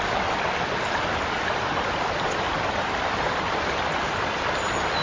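Creek water flowing steadily over a shallow riffle, an even running-water noise.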